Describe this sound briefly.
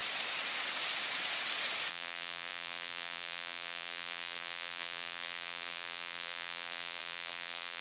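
Small cascading waterfall splashing over stone ledges.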